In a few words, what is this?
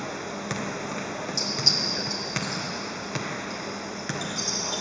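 basketball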